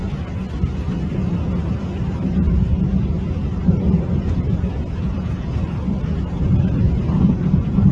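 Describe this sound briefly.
Steady low rumbling roar of a muddy river in flood rushing through a rocky canyon, with wind buffeting the microphone.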